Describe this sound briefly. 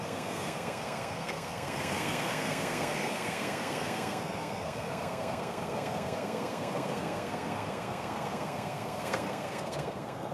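Ford Ranger pickup stuck in mud, its engine running under throttle while the tyres spin and churn the mud.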